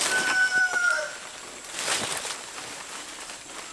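Leaves and branches rustling and shaking as a man climbs a tree trunk, in two bouts: one at the start and one about two seconds in. Over the first rustle, a bird gives one drawn-out call, steady in pitch and dipping at the end.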